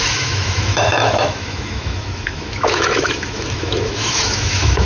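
Water poured from a glass into a pressure cooker full of sautéed bottle gourd and masala, splashing, with a few sharp clinks about a second in and again near three seconds.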